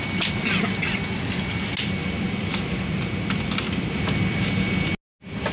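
Airliner cabin ambience while parked at the gate: a steady rush of ventilation air with a thin high whine, broken by scattered light clicks and knocks. The sound drops out for a moment about five seconds in.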